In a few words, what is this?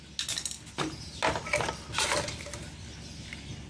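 screwdriver tapping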